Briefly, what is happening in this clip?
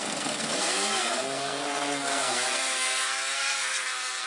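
Drag-racing snowmobiles launching at full throttle.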